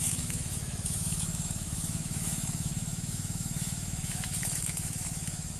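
A motorcycle engine idling steadily: a low, evenly pulsing rumble.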